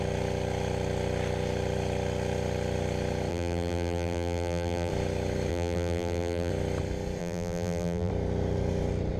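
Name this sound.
fire truck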